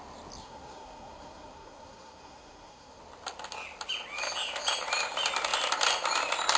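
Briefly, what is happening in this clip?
Large wooden rolling ball clock, its balls clattering and rolling down the wooden tracks as the tilting trays tip and empty. There are two long runs of rapid clicking and rattling.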